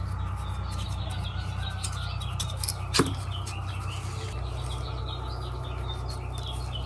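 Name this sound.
lighter parts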